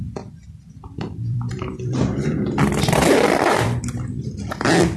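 Zipper on a black pouch being pulled open: one long rasp about three seconds in and a shorter one near the end, with light handling clicks around them.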